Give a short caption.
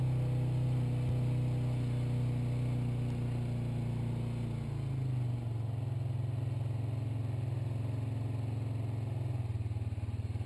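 2014 Polaris Ranger 570 EFI utility vehicle's single-cylinder engine running as it drives.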